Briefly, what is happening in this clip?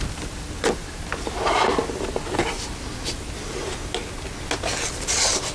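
Paper-and-cardboard packaging handled with scattered light taps and clicks.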